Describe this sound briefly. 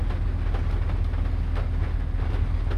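Steady rain falling.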